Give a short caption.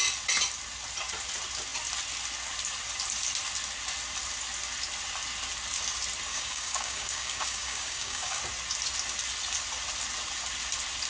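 Beef steaks and vegetables sizzling in a nonstick grill pan.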